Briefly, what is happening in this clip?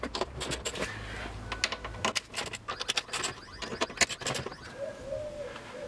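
Metal hand tools clicking and clinking against screws as engine-bay trim fasteners are undone, in quick irregular runs.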